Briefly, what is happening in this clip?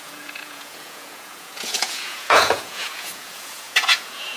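Plastic cups and tableware clattering as they are handled on kitchen cabinet shelves, in several short separate bursts.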